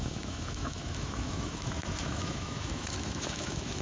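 Wood fire crackling and popping under marinated chicken pieces on a wire grill rack: a steady low hiss with scattered sharp pops, the two loudest close together about two seconds in.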